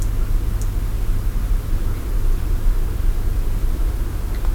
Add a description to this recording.
Heard during an all night recording. The owl seems to be flying from tree to tree. recorded with a Mix Pre 6 II and 2 Sennheiser MKH 8020s